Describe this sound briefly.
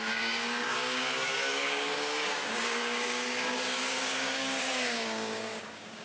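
Cars being driven hard around a race circuit, engines revving up and easing off in pitch as they pass, with loud tyre squeal in two long stretches.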